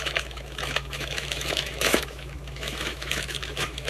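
Plastic packaging crinkling and rustling as it is handled and pulled open, with one sharper crackle about two seconds in.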